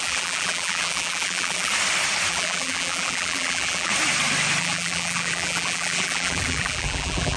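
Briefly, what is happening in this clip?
Waterfall water pouring over rock, a steady rushing hiss.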